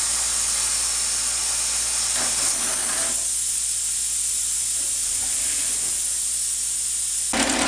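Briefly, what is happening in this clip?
Marion 91 steam shovel model running on steam: a steady loud hiss with fast mechanical chatter from its small engines.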